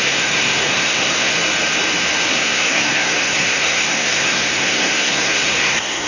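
Leister TRIAC DRIVE hot air welder blowing, a steady rushing hiss of its blower and hot air jet as it welds a roofing membrane seam; the level drops slightly near the end.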